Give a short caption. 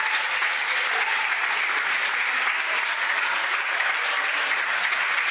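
A room full of students applauding steadily after an operatic solo.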